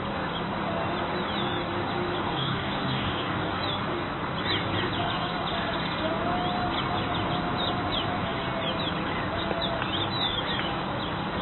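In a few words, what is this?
birds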